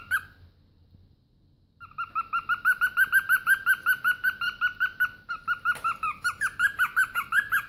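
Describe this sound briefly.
Cockatiel chirping in long runs of quick, evenly repeated notes at a slightly wavering pitch.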